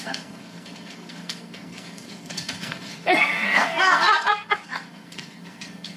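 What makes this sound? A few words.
laughter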